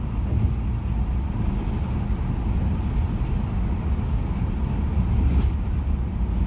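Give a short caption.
Steady road noise of a vehicle travelling at freeway speed: a continuous low rumble with tyre and wind hiss over it.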